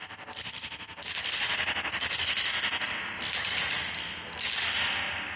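Real spring reverb tank inside a White Whale reverb/tremolo pedal crashing as the pedal is jostled and tilted, heard through the amp. About six splashy metallic bursts come a second or so apart, each dying away, with a fast pulsing throughout.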